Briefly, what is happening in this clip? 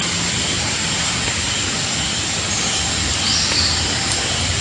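Tropical forest ambience: a steady high-pitched insect drone over a faint, evenly pulsing chirp, with a few short bird calls now and then and a low rumble underneath.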